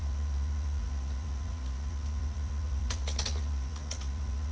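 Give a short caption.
Computer keyboard keystrokes tapping out a terminal command in scattered clusters with pauses between them. A steady low electrical hum runs underneath and is the loudest part of the sound.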